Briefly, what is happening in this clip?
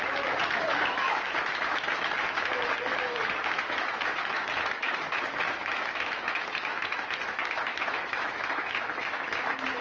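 Group of people applauding steadily.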